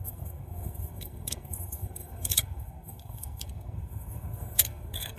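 Scattered small metallic clicks and ticks as a helicoil insert is threaded by hand into a stripped cam tower bolt hole with its installation tool, over a faint low hum. The sharpest click comes about four and a half seconds in.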